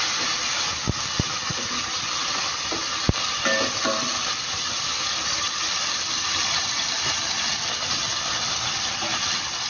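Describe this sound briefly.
Pork steak pieces sizzling in hot olive oil and butter in a frying pan, a steady hiss. A few sharp clicks of a wooden spatula and metal tongs against the pan.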